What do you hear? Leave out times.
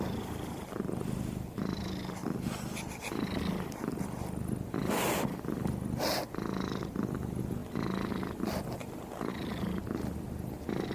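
A small domestic cat purring faintly and steadily while kneading.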